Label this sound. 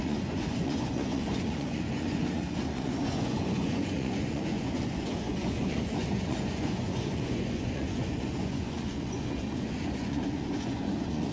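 freight train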